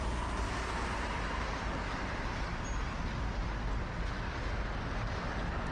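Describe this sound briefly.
Outdoor road traffic noise with a low rumble of wind on the microphone.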